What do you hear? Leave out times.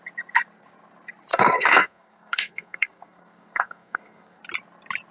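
Hand drill with a crank wheel boring a hole through a plastic meter-case foot: irregular scraping and clicking of the turning gears and bit.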